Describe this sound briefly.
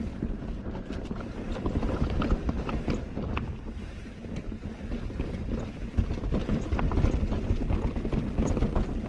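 Mountain bike riding along dirt singletrack: knobby tyres rolling over packed dirt and dry leaves, with wind rushing past a mic mounted on the bike. The rushing noise rises and falls in uneven surges.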